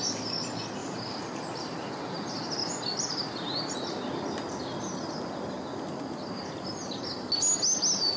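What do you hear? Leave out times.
Small songbirds chirping and singing in scattered bursts over a steady outdoor hiss.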